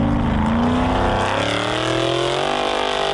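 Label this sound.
race car engine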